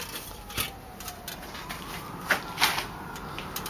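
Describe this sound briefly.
Handling noise as a metal helmet and the camera are moved about.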